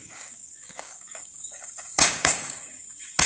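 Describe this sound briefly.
Boxing gloves striking focus mitts.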